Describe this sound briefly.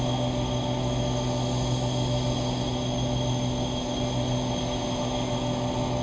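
EMD GP15-1 diesel locomotive's engine running at a steady, even speed, a constant drone with no change in pitch.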